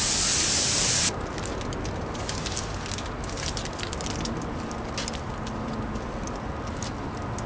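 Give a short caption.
Compressed-air gravity-feed paint spray gun hissing as it sprays red paint onto motorcycle fairing panels, in bursts that start and stop many times as the trigger is pulled and released.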